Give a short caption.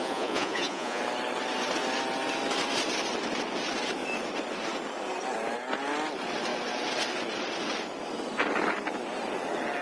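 Motorcycle engine running under way, with road and wind noise; its pitch rises several times as it picks up speed.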